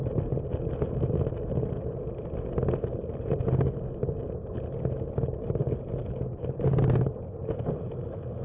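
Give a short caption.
Bicycle rolling over a gravel path and a wooden boardwalk, heard through a bike-mounted camera: a steady rolling rumble with scattered sharp knocks as the bike jolts over bumps.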